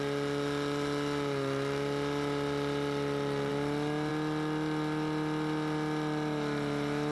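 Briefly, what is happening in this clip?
Portable fire pump engine running steadily at low revs.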